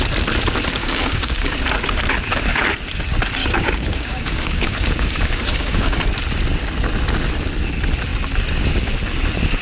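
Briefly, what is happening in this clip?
Mountain bike ridden fast down a rough trail, heard through an action camera's microphone: a steady rumble of wind and tyres over dirt, with frequent knocks and rattles from the chain and frame over bumps.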